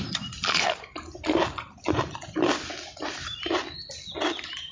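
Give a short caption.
Close-miked eating sounds of cucumber and beef offal dipped in chilli sauce.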